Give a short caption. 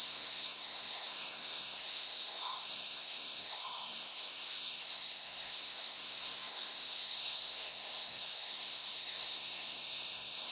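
A dense chorus of summer cicadas.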